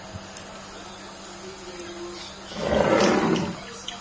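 A cloth rubbed across a kitchen countertop: one short, rough rasping rub about three seconds in, over a faint steady hum.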